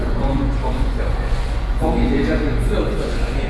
Museum of Contemporary Art, Taipei - Museum ticket hall